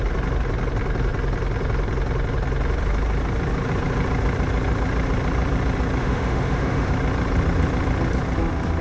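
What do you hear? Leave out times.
Piper Super Cub's piston engine and propeller running steadily, heard from inside the cockpit.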